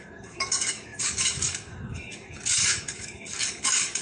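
Stainless steel bowl clattering and scraping on a hard stone floor as kittens paw and push it, in irregular bursts; the loudest comes a little before three seconds in, with another sharp one near the end.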